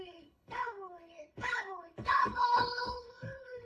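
A young child's high voice singing a few short sliding phrases, then holding one long steady note through the second half.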